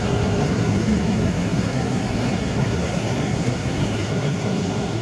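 Flatbed tow truck's engine idling steadily, a low even hum.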